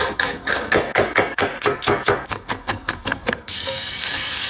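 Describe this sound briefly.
A quick run of kitchen food-preparation sounds: rapid, rhythmic clicks and handling noise.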